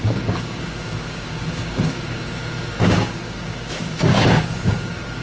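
Two brief scuffing knocks against the phone, the second longer, as a long-haired dog's fur brushes over it.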